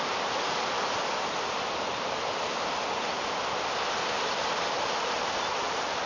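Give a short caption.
Sea surf breaking on a sandy beach.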